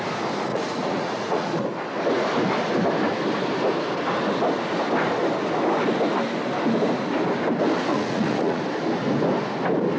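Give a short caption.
Small industrial saddle-tank steam locomotive, the 1894 Peckett 'Hanbury', shunting a colliery yard: a continuous noise of working steam and wheels on the rails.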